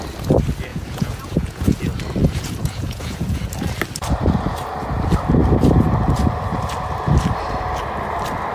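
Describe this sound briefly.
Wind buffeting an outdoor phone microphone.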